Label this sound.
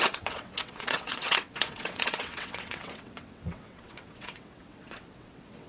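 plastic packaging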